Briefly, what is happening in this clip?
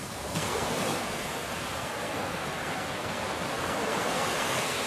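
Small waves breaking and washing up a sandy beach.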